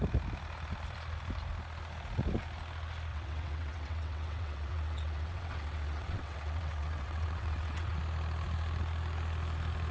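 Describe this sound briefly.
Swaraj 735 tractor's three-cylinder diesel engine running steadily while pulling a disc harrow through ploughed soil.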